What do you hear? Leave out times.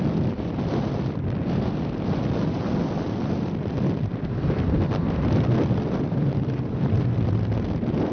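Heavy wind noise buffeting a helmet-mounted camera microphone while riding a 1985 Honda CB650SC Nighthawk motorcycle at speed. The bike's air-cooled inline-four engine runs underneath as a low, steady drone.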